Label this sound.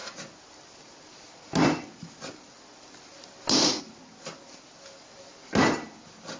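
clay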